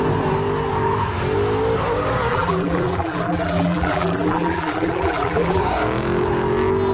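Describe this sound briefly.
A drift car's engine revving hard, its pitch rising and falling repeatedly as the throttle is worked, with its tyres skidding as it slides round the arena.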